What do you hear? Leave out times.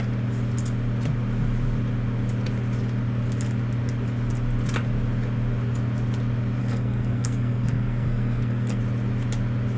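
Trading cards and pack wrappers being handled, making scattered light clicks and ticks over a steady low hum.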